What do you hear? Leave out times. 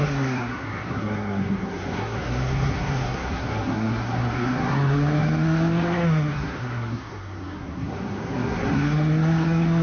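VAZ-2120 Nadezhda minivan's engine revving hard under load as it pushes through a deep ford towing a trailer, with water churning and splashing around the front wheel.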